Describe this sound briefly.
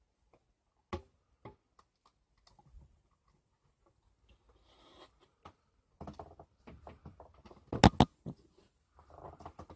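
Boglin toy packaging being worked at by hand, with the small plastic piece that holds the toy's crate being pried loose: scattered plastic clicks, crackles and rustles in bursts.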